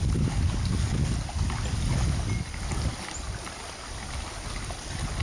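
Wind buffeting the microphone in uneven gusts, strongest in the first half and easing in the second, over a faint hiss and the small lapping of waves on the lake.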